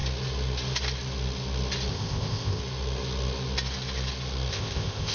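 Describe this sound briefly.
Train passing close by.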